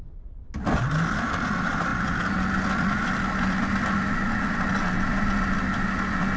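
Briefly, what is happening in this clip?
Electric countertop blender running, grinding crushed ice into a banana-orange smoothie.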